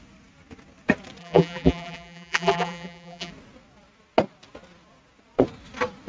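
Light taps and clicks on an interactive smart-board screen as shapes are drawn and toolbar buttons pressed: about a dozen sharp, irregularly spaced taps.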